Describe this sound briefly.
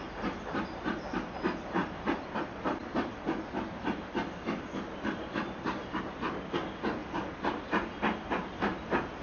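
Steam locomotive hauling a passenger train, its exhaust beating in a steady rapid chuff with steam hissing, working hard with a thick plume of exhaust.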